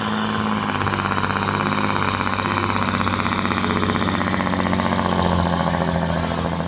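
John Deere 8530's six-cylinder turbodiesel running hard under full load as the tractor drags a pulling sled down the track. The steady engine note grows louder as it comes past, loudest about five seconds in, then eases slightly.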